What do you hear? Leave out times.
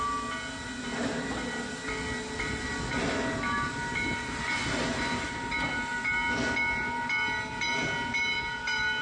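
Steam locomotive (a 2-6-6-2 articulated engine) moving slowly.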